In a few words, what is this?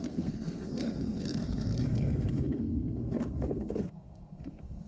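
wind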